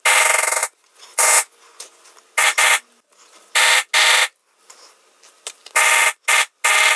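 Lightweight poly maul striking a steel petal lifter held in tooling leather. About nine irregular strikes, some in quick pairs, each a short buzzy ring under half a second long.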